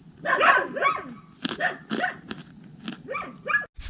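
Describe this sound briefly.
Farm dog barking over and over in a quick, unbroken run of barks, the nonstop barking that the camper takes for the dog guarding its ground.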